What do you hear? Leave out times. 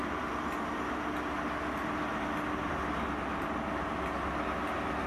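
GWR High Speed Train with a Class 43 diesel power car moving off, its engine giving a steady drone over a continuous rumble that swells slightly as the coaches pass.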